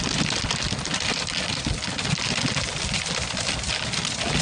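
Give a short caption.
Dog-drawn wagon rolling along a dirt road: its wheels and rig give a steady crunching rattle, thick with small clicks and patters, under the trotting dogs.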